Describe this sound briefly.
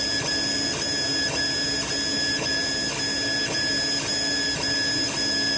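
Creality CR-10 3D printer running on its stock A4988 stepper drivers while printing a first layer.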